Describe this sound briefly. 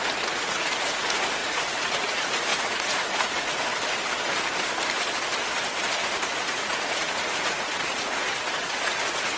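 Steady rainfall: an even hiss of rain with a fine patter of individual drops.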